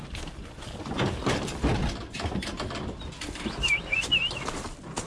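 Rustling and crackling of leafy branches brushing and scraping close to the microphone, with irregular knocks. A small bird chirps briefly about three and a half seconds in.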